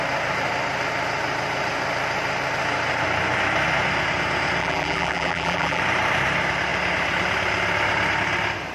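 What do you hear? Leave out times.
Mahindra 4025 tractor's diesel engine running steadily.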